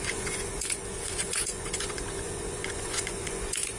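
Irregular small plastic clicks and taps as the glass panel of an emergency break-glass door release is pushed back into its housing by hand, resetting the release. A steady low hum lies underneath.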